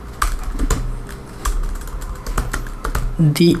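Keystrokes on a computer keyboard: separate sharp clicks at an uneven pace as a line of code is typed.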